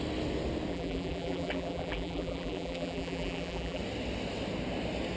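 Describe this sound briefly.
Steady rushing noise of a bicycle ride on wet pavement, heard through a chest-mounted camera: air and tyre noise on the wet road.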